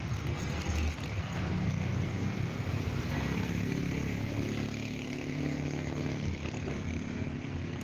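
Steady motor vehicle engine noise, as from road traffic. Around the middle, one engine's pitch slides up and down.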